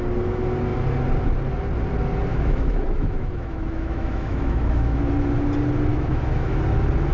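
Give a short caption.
Scania K420EB coach heard from inside the passenger cabin while under way: a steady low rumble of engine and road with a humming engine note that drifts up and down in pitch.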